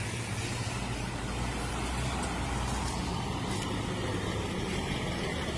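Diesel engine of a Marcopolo double-decker coach running with a steady low rumble as the bus moves past.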